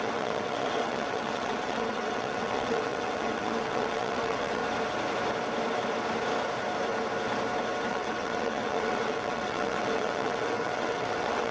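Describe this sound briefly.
Metal lathe running at a constant speed while a boring bar takes a light cut inside a steel bore: a steady running noise with a constant whine of several fixed pitches.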